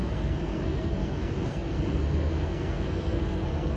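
Foundation drilling rig running: a steady low machinery rumble with a faint steady hum over it.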